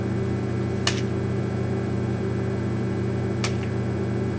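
Two short, light taps about two and a half seconds apart as a small ball is caught in a hand during a game of catch, over a steady low hum.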